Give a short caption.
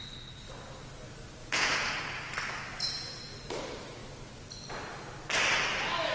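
Jai alai pelota cracking against the fronton walls during a rally.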